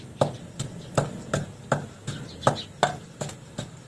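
Long wooden pestle pounding garlic and green chillies in a clay mortar: steady, even strokes, about three a second.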